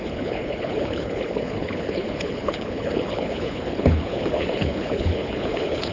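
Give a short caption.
Kayak being paddled on flat water: a steady, muffled swish and lapping of water around the hull and paddle.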